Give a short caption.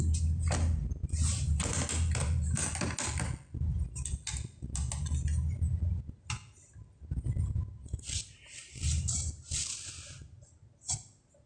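Hands handling a Pioneer DEH-1650 car CD receiver with its cover off.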